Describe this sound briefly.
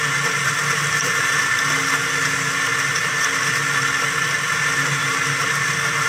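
A boat's motor running steadily as it cruises at low speed.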